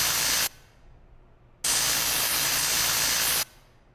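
Loud hissing noise over a low rumble, in bursts that start and stop abruptly. One cuts off less than a second in; another runs from about two seconds in to near the end.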